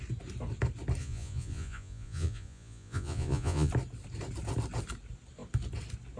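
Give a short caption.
A hard, dry paint stick scratching and rubbing over a stencil, heard as a run of irregular light scrapes and ticks.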